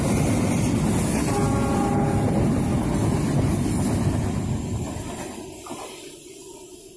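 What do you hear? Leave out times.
A diesel locomotive hauling a cement freight train through the station without stopping.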